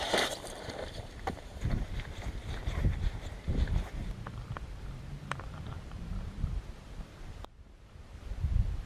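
Wind buffeting an outdoor camera microphone: an uneven low rumble with a few light clicks. It drops out briefly near the eight-second mark, then comes back.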